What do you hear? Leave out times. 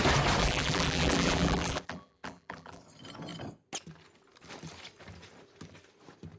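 Film action-scene sound.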